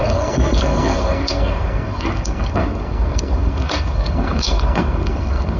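A person eating fried chicken close to the microphone: chewing and wet mouth smacks, with scattered sharp clicks, the loudest two about three and a half seconds in and a moment later.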